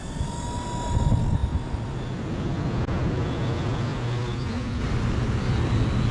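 A Cuta-Copter fishing drone's propellers buzzing as it flies out carrying a bait, over steady surf and wind noise.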